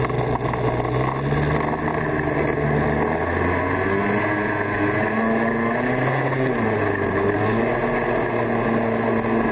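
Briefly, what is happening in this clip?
1979 Kawasaki Invader 440 snowmobile's two-stroke twin engine running while riding.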